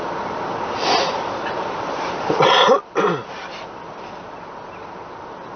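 A person coughing: a loud cough about two and a half seconds in, followed at once by a second, weaker one, with a softer breath-like puff a second or so earlier.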